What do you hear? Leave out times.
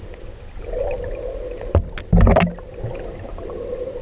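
Muffled underwater sound picked up by a GoPro in its waterproof housing: a low, even rumble of moving water.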